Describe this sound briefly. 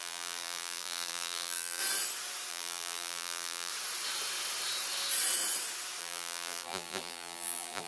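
Table saw running with its blade tilted, cutting V-notches into old railway-sleeper timber in several separate passes, each pass a louder stretch of sawing over the steady motor noise.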